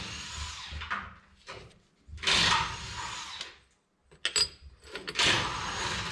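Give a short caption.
Hand work on a Tofaş four-speed gearbox on a steel bench. Metal parts click and knock.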